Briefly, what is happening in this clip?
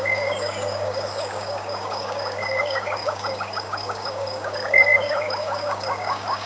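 A chorus of frogs calling at a waterhole.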